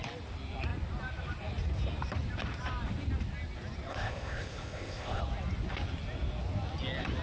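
Foam-padded LARP swords smacking against shields and each other in sharp, irregular hits, about seven in all, the loudest about two and a half seconds in and again near the end. Faint chatter and a low rumble run underneath.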